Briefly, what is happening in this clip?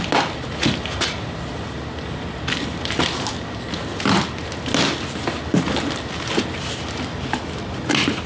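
Packing tape cut with scissors and a cardboard box opened: irregular sharp snips and crackles of tape and cardboard.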